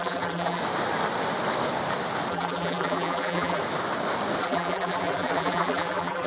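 Steady rush of water-park water pouring and splashing, an even wash of noise with no breaks.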